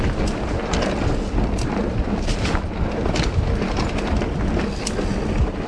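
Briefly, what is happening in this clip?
An off-road vehicle running over a rough trail: steady engine sound mixed with heavy wind rumble on the microphone, with frequent short knocks and rattles throughout.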